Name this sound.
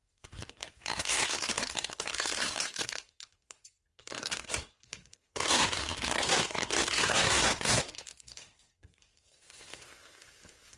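foam beads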